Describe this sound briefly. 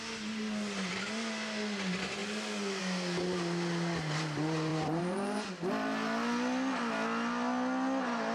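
Opel Kadett C City hillclimb race car's engine at full throttle, rising in pitch through each gear with sharp drops at the gear changes, and easing off for corners several times.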